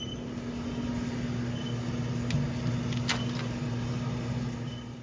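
Steady electrical hum of a store's refrigerated drink cooler, with a faint short beep now and then. About two and a half to three and a half seconds in come a few sharp clicks from a plastic soda bottle being pulled from the cooler shelf. The sound cuts off abruptly at the end.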